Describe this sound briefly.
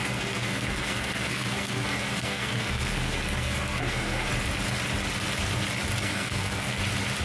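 Green paste sizzling steadily in olive oil in a non-stick frying pan, a continuous frying hiss over a steady low hum.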